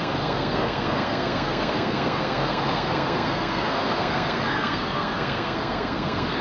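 Ocean surf breaking and washing up the beach in a steady rush of white water.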